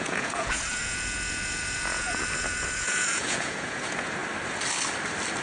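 A camcorder's zoom motor whirs steadily for about two and a half seconds as the lens zooms in, ending in a short brighter whine. After it come a few brief rustles in dry leaves and grass from wild turkeys foraging.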